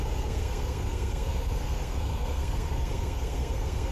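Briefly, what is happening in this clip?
Steady, loud low rumble aboard a car ferry under way at sea: the ship's engines droning, with wind buffeting the microphone.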